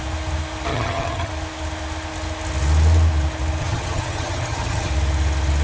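4x4 truck engine running under load as the truck pushes through deep snow. It gets louder briefly about two and a half seconds in, and there is a short hiss about half a second in.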